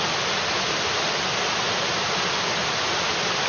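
Steady rushing of flowing water, a stream or waterfall, an even hiss that does not change.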